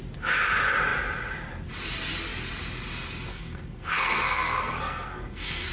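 A man breathing slowly and deliberately, about four breath sounds each lasting one to two seconds. These are deliberate breaths of a diaphragmatic breathing exercise, with each inhale paired to a contraction of the leg muscles.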